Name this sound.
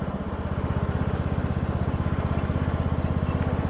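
lawn mower engine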